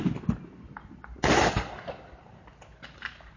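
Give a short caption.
Fireworks going off: an irregular run of sharp bangs and pops.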